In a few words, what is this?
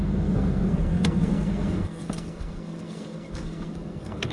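boat motor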